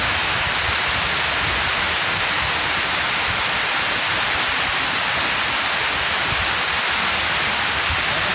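Water pouring down a sloped concrete weir spillway into the pool below: a steady, even rushing hiss.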